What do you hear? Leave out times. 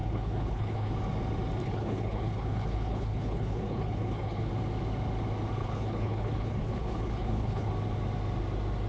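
1947 Cessna 140's engine and propeller running steadily in flight, heard from inside the small cabin as a constant loud hum with a steady tone over the wind noise.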